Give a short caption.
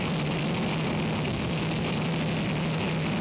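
Jet dragster's jet engine running steadily during a stationary flame-and-spark burn, a loud continuous rush with a steady low drone underneath that does not change.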